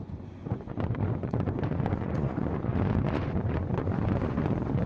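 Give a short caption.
Concrete and masonry breaking and crashing down as a Hitachi ZAXIS 870 demolition excavator tears at a building's wall.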